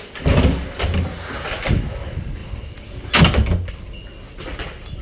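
Handling noise on a head-mounted camera: a few loud thumps and rustles as it is knocked and jostled, the loudest about half a second in and again about three and a half seconds in.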